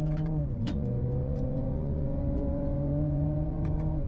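Ford Ranger Raptor's twin-turbo V6 pulling hard under full acceleration, heard from inside the cabin, its pitch climbing steadily through each gear and dropping sharply at upshifts about a second in and near the end. A few sharp knocks come through over the engine.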